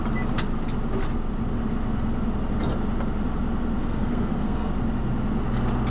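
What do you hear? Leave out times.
John Deere tractor's diesel engine running steadily under load as it pulls a five-bottom moldboard plow through the soil, heard from inside the cab.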